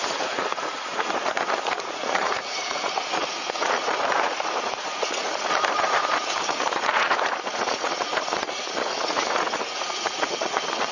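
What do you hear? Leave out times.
Steady rushing road noise with rapid rattling from riding a personal electric vehicle along city streets.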